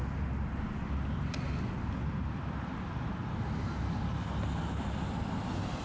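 Steady low rumble of outdoor background noise, with one faint click about a second in.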